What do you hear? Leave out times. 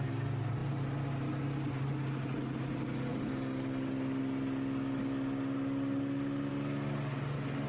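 Car engine heard from inside the cabin during a street race: a steady drone at constant revs.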